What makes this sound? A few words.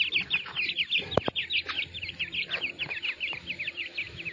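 partridge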